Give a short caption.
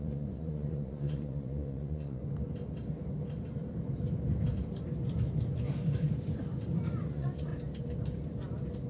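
Southern Class 377 electric multiple unit heard from inside the carriage as it moves off: a steady low rumble of wheels on track with a faint steady hum.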